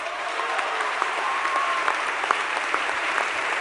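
Large audience applauding steadily, a dense even patter of many hands clapping.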